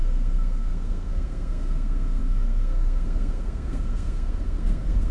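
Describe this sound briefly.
City bus engine idling while stopped, heard from inside the cabin: a steady low rumble with a faint constant whine.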